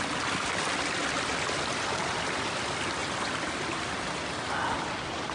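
A small mountain stream running steadily.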